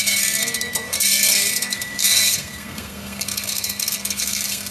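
Raw green coffee beans poured by hand from a plastic tray into a coffee roaster's stainless steel hopper, a loud pattering rattle of beans on metal in two pours with a short lull between, over a steady low hum.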